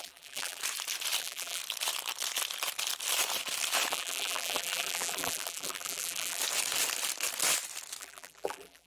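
Plastic packaging crinkling as hands unpack a diamond painting kit's packet of drill bags and its paper canvas. The crinkling goes on for most of the time, dies away about eight seconds in, and a few light clicks follow near the end.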